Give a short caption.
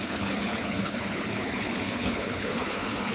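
Model railway goods train running on the layout: a steady rumbling hum of wheels on track, with faint clicks over the rail joints.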